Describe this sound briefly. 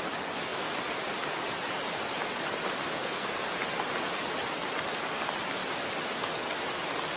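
Heavy rain falling steadily on a wet stone ledge and puddles: an even hiss with faint scattered ticks of single drops.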